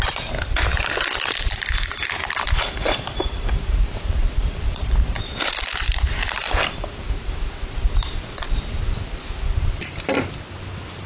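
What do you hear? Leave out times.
Irregular rustling, crinkling and metal clinking from food being handled.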